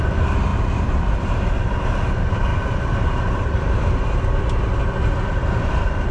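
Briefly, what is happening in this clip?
Semi-truck cruising at highway speed: a steady, unchanging drone from the engine and a low road rumble.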